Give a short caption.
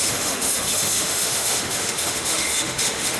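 CAT 340 Next Gen long-front demolition excavator working: its engine and hydraulics run under a steady scraping, crackling noise.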